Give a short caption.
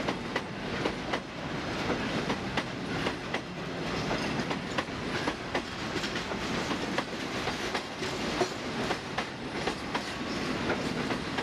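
Container freight train passing at speed, its flat wagons' wheels clattering over the rail joints in a steady run of clacks over continuous rolling noise.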